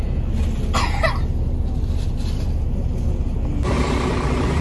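Steady low rumble, with a short voice-like sound about a second in; the background changes abruptly almost four seconds in.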